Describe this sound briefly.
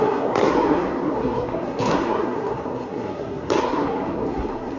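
Tennis rally on an indoor court.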